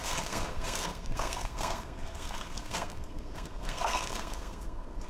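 Rubber-gloved hands rubbing thick, wet chili seasoning paste into bunches of green onions in a plastic bowl: irregular squishing and rustling strokes as the stalks are turned and coated.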